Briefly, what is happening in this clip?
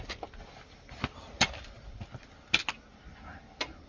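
Footsteps on gravel and dirt: uneven crunching steps.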